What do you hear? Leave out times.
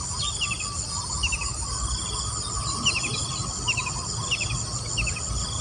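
Outdoor grassland ambience.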